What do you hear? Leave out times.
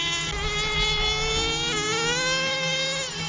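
Radio-controlled race cars' motors revving as the cars speed around the track, the whine sweeping up and dropping back in pitch again and again.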